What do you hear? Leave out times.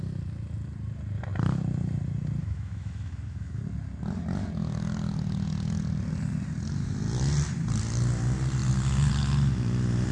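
Quad bike (ATV) engines running and revving.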